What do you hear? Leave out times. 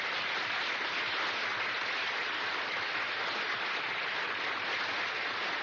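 Audience applauding, a steady, unbroken sound of many hands clapping.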